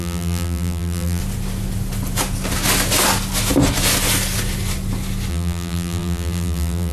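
Blue paper towel rustled and torn from a roll, one short tearing rustle about three seconds in, followed by a single sharp knock, over a steady low hum.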